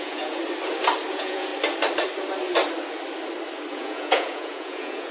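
Metal cooking utensils clanking against a steel wok: about six sharp knocks, with a quick run of three about one and a half seconds in and a last one about four seconds in, over a steady background hiss.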